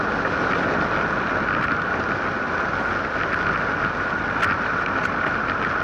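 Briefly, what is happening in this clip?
Wind rushing over an action camera's microphone and tyres running on asphalt during a fast road-bike descent, with a steady high hum. Occasional sharp knocks and rattles come through.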